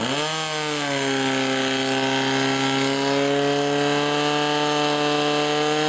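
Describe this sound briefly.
Portable fire pump's engine running at high revs, driving water through the hoses to the nozzles.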